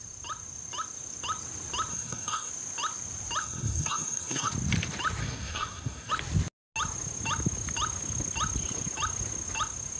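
White-breasted waterhen calling: a short, clucking note repeated about twice a second over a steady high drone. Some low rustling thumps come in the middle, and the sound cuts out for a moment just before halfway.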